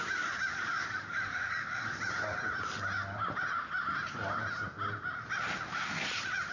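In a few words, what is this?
crow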